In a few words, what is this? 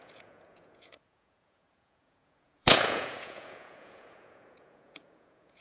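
rifle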